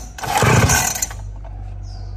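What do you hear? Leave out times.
Restored Honda NSR50's two-stroke engine being started.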